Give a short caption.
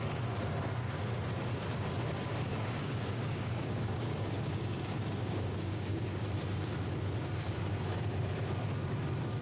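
Several diesel-electric freight locomotives, EMD SD40-2s with a GE AC4400CW, working hard under load on a climbing grade as they pass.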